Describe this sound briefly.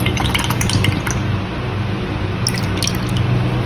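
Evaporated milk poured from a can into a stainless steel bowl.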